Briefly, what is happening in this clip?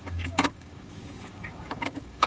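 A steel combination spanner clinking and knocking against the nut and bolt of a car's rear-axle suspension mount as the nut is worked loose, in a series of short, irregular metallic clicks.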